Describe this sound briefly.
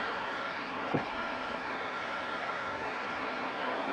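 Electric heat gun blowing steadily, a rush of air with a constant high whine from its fan motor, as it shrinks heat-shrink tubing onto a copper cable lug.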